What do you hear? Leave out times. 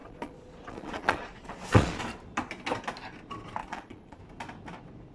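Plastic side cover of a Fuji Xerox DocuPrint CM225 printer being pried off its snap clips by hand: irregular plastic clicks and rattles.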